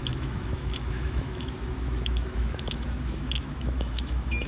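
Footsteps and scattered small clicks of a handheld phone being carried on foot, over a low, steady rumble.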